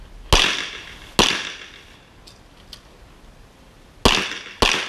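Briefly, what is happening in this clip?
Springfield XD(M) 5.25 semi-automatic pistol firing a stage string.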